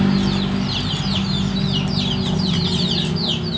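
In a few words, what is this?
rooster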